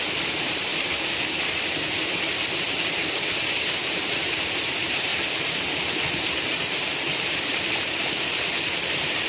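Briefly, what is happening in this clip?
Shallow stream rushing over rocks: a steady hiss of flowing water.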